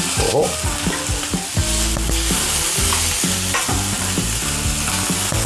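Trout fillets sizzling in olive oil in a hot non-stick frying pan, with a few sharp clicks of metal tongs against the pan as the fillets are turned.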